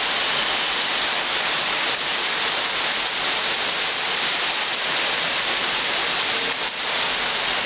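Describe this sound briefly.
Rain pouring steadily onto trees and leaves, an even, unbroken hiss.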